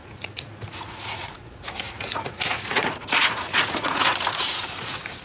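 Papers and small objects being handled on a desk: irregular rustles, clicks and taps, sparse at first and busier from about one and a half seconds in.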